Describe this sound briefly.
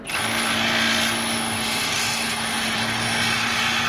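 Electric drill running under load in long runs.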